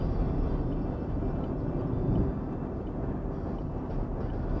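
Fiat Uno Economy driving at highway speed, heard from inside the cabin: steady engine and tyre noise.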